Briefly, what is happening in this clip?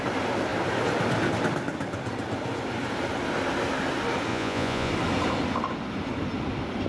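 Freight train of bogie hopper wagons rolling past.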